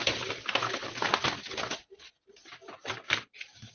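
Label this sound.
cloth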